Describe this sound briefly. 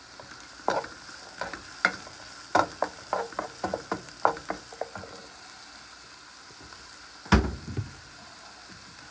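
Diced red onion sizzling steadily in oil in a nonstick frying pan.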